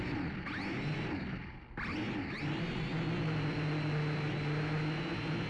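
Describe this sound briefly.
Motor and propeller of a radio-controlled model aircraft, heard from its on-board camera: a steady hum over loud rushing air, the pitch rising and falling with the throttle.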